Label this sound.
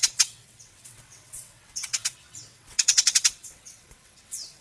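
tiger shrike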